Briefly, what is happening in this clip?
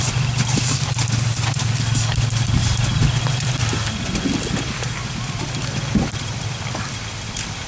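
Horse's hooves on sand and fibre arena footing during a dressage test, a soft, muffled beat at the trot. A steady low hum runs underneath.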